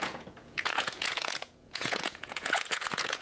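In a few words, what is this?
plastic wrapper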